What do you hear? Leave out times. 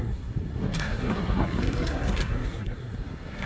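Wind rushing over the microphone of a camera riding on a mountain bike going down a dirt trail, with knocks and rattles as the bike goes over bumps.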